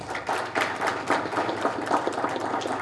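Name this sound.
audience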